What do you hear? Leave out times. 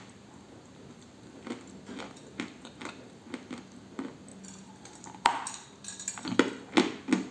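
Biting and chewing a dry chunk of white edible clay.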